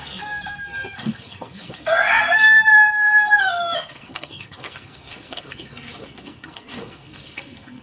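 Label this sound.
rooster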